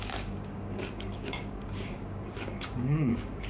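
A metal spoon clinking and scraping against a ceramic plate in scattered light clicks, one with a short metallic ring near the end.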